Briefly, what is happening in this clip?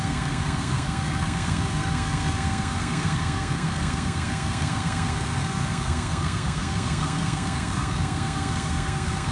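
Steady low rumble with a constant mid-pitched hum above it, the even drone of running machinery or ventilation.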